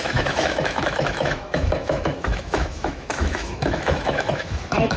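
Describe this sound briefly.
Wire whisk stirring thick cake batter in a mixing bowl.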